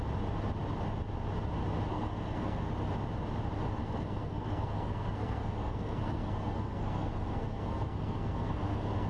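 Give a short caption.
Steady drone of a light aircraft's engine and propeller, heard inside the cabin, with a constant low hum over airflow noise.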